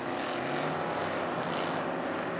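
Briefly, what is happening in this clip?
A stock car's engine heard from inside the cabin at racing speed, a heavy low rumble.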